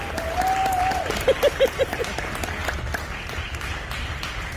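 Audience applauding, dense clapping throughout, with a drawn-out cheer in the first second and four quick short calls about one and a half seconds in.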